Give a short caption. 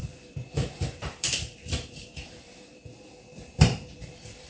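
Boning knife cutting and scraping along the rib bones of a raw pork belly on a stainless steel table, in irregular short knocks and scrapes.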